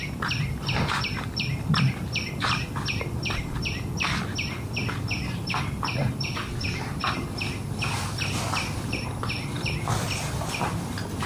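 A bird calling a steady run of short, high notes, each sliding downward, about three a second, faint.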